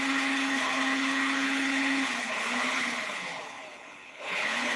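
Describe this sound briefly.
Homemade plastic-bottle vacuum cleaner's electric motor switching on and running with a high whine while it sucks up scattered seeds. Its pitch wavers up and down throughout.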